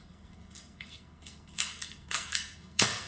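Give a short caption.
Crisp, sharp clicks and snaps in four short flurries of two to six each, from stiff tropical leaves being rolled, looped and shaped by hand. A faint low hum lies underneath.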